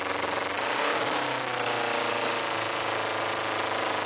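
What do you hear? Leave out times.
2008 Kawasaki Ninja 250R's parallel-twin engine, fitted with a Dan Moto aftermarket exhaust, running at a high idle.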